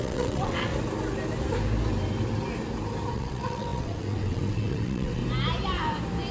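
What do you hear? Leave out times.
Street traffic: a car's engine runs close by as a steady low rumble.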